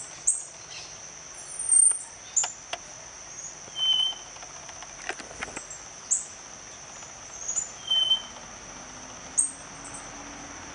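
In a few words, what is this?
warbler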